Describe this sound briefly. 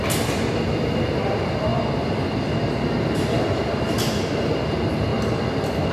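Steady background din of a busy gym, with a few sharp clinks and clicks from the equipment scattered through it.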